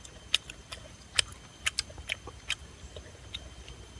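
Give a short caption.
A person eating grilled catfish by hand.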